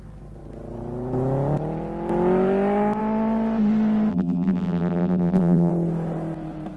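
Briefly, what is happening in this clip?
Racing sidecar outfit's engine passing close at speed.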